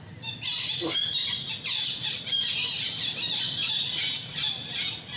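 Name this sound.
baby monkey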